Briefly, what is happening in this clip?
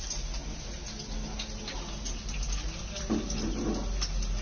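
Chicken pieces deep-frying in a small pan of hot oil, sizzling with a steady high hiss and constant crackling, with a few sharper pops.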